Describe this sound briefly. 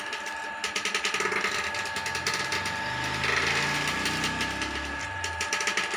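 Wooden oil press (chekka ganuga) running: the pestle turning through crushed oilseed paste in a steel bowl, with a steady machine whine and a dense, fast grinding clatter.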